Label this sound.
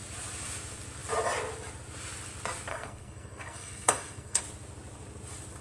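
spatula and pan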